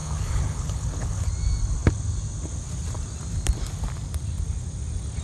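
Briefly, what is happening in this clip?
Steady high-pitched chorus of insects, with wind rumbling low on the microphone.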